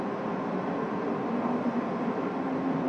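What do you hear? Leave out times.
Inside a JR West 201 series electric train under way: steady running noise with a hum that slowly rises in pitch as it grows louder.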